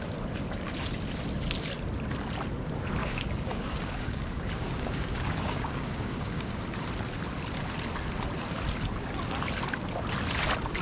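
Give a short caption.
Steady rain falling onto flooded ground and standing puddles, with wind buffeting the microphone.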